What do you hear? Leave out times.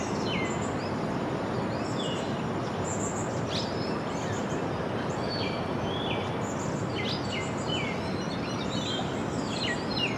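Many birds chirping and calling in short repeated notes over a steady rush of flowing river water.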